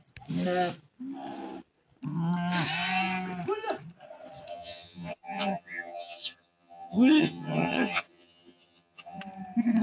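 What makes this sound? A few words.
sheep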